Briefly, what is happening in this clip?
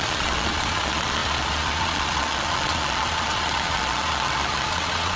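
Fire truck's diesel engine idling steadily.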